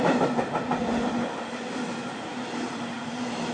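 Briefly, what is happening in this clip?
An Avanti West Coast Class 390 Pendolino electric train passing close at speed.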